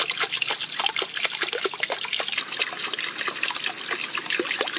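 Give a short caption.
Water trickling and splashing steadily into a small garden fish pond.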